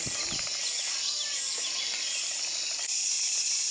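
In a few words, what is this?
cicada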